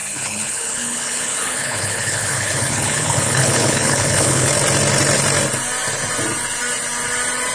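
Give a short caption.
Electric hand mixer running steadily, its beaters churning a thick cocoa cookie dough in a glass bowl, with a few sharp clicks along the way.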